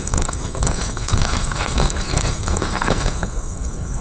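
Rustling footsteps in dry grass with scattered sharp clicks, one louder click about a second in, over a steady high insect drone that stops about three seconds in; a couple of faint brief chirps.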